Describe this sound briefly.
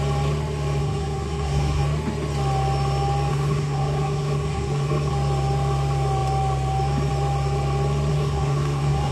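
JCB 3DX backhoe loader's diesel engine running steadily at close range, with a steady whine above the engine hum.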